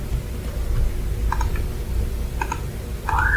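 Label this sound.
mouse click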